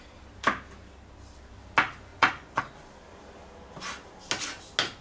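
Kitchen knife slicing champignon mushrooms on a cutting board: about eight sharp knocks of the blade hitting the board, irregularly spaced, with three close together around two seconds in and another cluster near the end.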